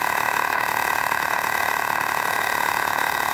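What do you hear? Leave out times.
Ferrex battery-powered mini air compressor running steadily as it pumps air into a football.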